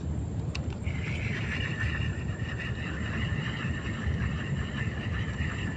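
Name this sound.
insect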